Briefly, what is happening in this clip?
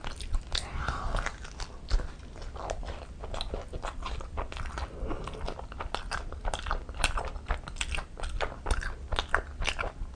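Close-miked ASMR eating: chewing and biting mouthfuls of chicken biryani and curry-coated chicken eaten by hand, with many short mouth clicks throughout.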